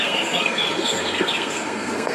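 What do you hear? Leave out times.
Outdoor pond ambience.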